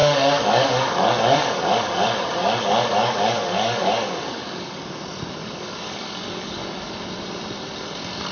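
Small engine revving up and down in quick, even repeats, about two or three a second, for roughly four seconds, then dropping back to a quieter steady running.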